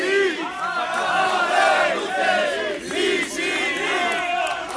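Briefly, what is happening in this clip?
A crowd of protesting workers, many voices shouting at once, loud and unbroken.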